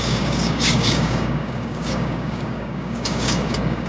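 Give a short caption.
A Shinkansen bullet train passing close by at speed.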